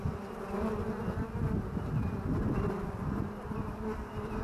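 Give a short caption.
Honeybees buzzing at the hive entrance: a steady hum of many bees flying in and out, with louder buzzes swelling and fading as single bees pass close.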